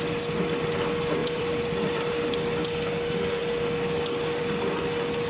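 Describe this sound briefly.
L-fold dispenser napkin machine with two-colour printing running steadily: a constant hum under a dense clatter of small ticks from its rollers and folding parts.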